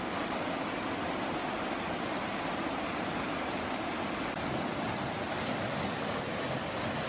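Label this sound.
waterfall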